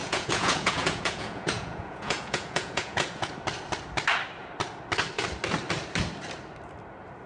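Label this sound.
paintball marker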